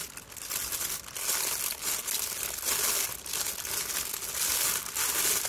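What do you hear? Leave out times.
Plastic packaging crinkling and crackling as it is handled by hand: a poly mailer bag and the clear plastic wrap around the item being pulled and shifted, in an irregular stream of small crackles.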